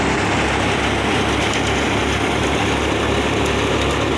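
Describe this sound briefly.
Tractor-driven paddy thresher running steadily, its threshing drum and blower turned by the tractor engine while rice straw is fed through: a continuous mechanical drone with a steady low hum underneath.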